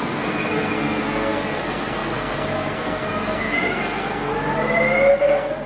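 Renfe Cercanías electric commuter train pulling out and gathering speed: a whine of several tones rising together in pitch over a steady rumble, with a brief louder moment around five seconds in.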